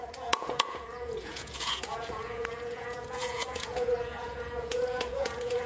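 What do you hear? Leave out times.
A cleaver chopping on a wooden chopping board.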